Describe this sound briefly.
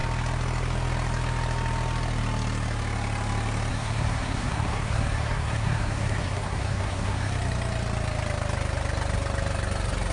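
Swaraj 963 tractor's diesel engine running steadily, with a fainter whine that wavers up and down in pitch.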